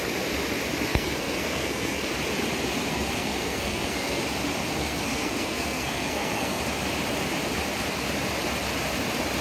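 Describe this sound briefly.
Mountain stream water rushing steadily over a small waterfall into a plunge pool.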